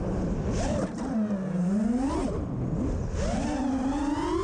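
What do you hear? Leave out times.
FPV racing quadcopter's motors and propellers whining, the pitch swooping up and down sharply with each throttle punch and turn.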